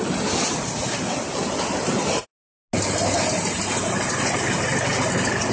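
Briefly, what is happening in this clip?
Stationary paddy/multicrop thresher running steadily while paddy straw is fed through its drum, a continuous mechanical noise with a steady low hum underneath.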